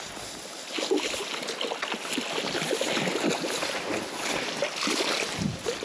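Footsteps and rustling through tussock grass, with scattered knocks and brushing from handling the camera, starting about half a second in.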